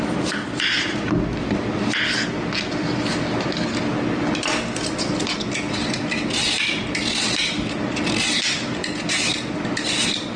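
Knife cutting raw vegetables on a cutting board: irregular knocks of the blade hitting the board, some with short slicing swishes.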